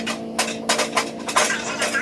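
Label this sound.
metal parts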